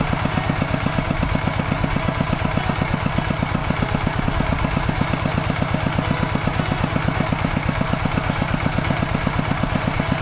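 Two-wheel walking tractor's single-cylinder diesel engine running steadily with a fast, even chugging beat.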